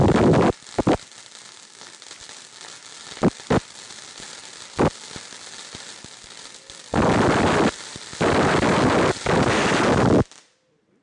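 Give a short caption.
Ground fountain firework hissing and crackling as it sprays sparks, broken by several loud bursts.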